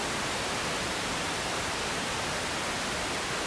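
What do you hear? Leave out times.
Loud, steady television static hiss accompanying on-screen video snow.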